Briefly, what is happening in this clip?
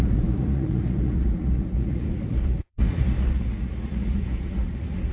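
Steady loud rumble of a Boeing 767's engines and rushing air, heard from inside the cabin during a night landing.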